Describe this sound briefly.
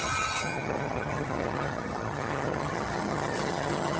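GE ES44AC diesel-electric locomotives, with V12 diesel engines, pulling a freight train close past: a steady low engine drone that grows louder as the units come alongside.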